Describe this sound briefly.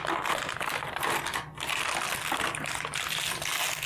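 Toy packaging being unwrapped by hand: a steady flurry of small crackles and clicks.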